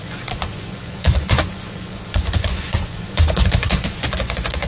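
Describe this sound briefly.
Computer keyboard keystrokes.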